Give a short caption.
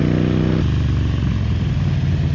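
2003 Harley-Davidson Road King's fuel-injected Twin Cam 88 V-twin running hard on the road.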